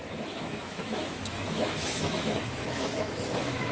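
A metal disc rolling on its edge round a polished steel gravity-well funnel, a steady rolling rumble as it spirals toward the central hole.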